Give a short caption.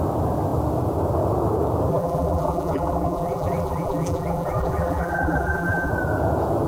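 Hushed whispering voices over a steady low rumble.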